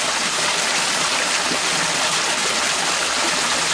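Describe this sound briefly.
Small waterfall trickling and splashing down rocks: a steady, even hiss of falling water.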